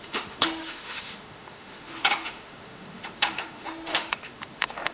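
Steel bolts and nuts clinking against each other and against the tiller's sheet-metal bracket as they are handled and fitted by hand: irregular light metallic clicks, some with a brief ring.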